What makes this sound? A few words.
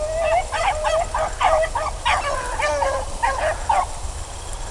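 beagle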